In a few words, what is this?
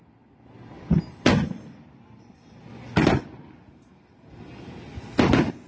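fireworks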